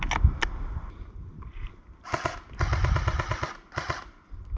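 Airsoft guns firing: a few quick single shots right at the start, then rapid bursts of automatic fire from about two to four seconds in, the longest lasting about a second.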